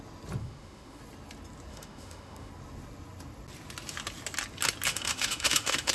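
A block of dried instant noodles set down into a small pot of water with one dull knock, then a foil seasoning sachet crinkling and being shaken out over the noodles: a rapid run of crinkles for about two seconds near the end.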